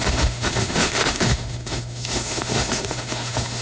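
Rustling and crinkling of a thin white packing wrap being pulled off a metal camera tube by hand, in quick irregular handfuls that are loudest in the first two seconds.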